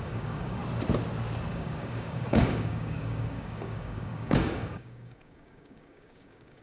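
Two car doors slam shut about two seconds apart, the second the louder, over a steady low hum. A lighter knock comes about a second in. Soon after the second slam the sound drops abruptly to quiet room tone.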